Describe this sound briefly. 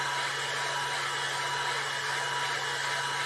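xTool D1 Pro diode laser engraver running an engraving job: a steady whirring hum of fans and airflow, with a couple of constant high whines.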